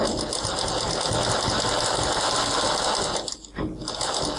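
Sewing machine stitching a zip onto fabric. It makes one steady run of about three and a half seconds, pauses briefly, then makes a shorter run of about a second before stopping.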